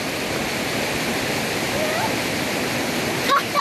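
A fast-flowing river rushing steadily. Short voice calls come over it, loudest just before the end.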